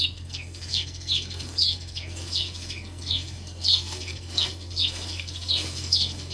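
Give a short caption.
Garden rake scraping over dry, bare dirt, one swish per stroke in a steady rhythm.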